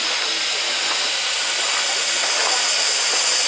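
Steady hiss of steam from a standing LMS Ivatt Class 2MT 2-6-0 steam locomotive, No. 46512. It grows a little louder in the second half.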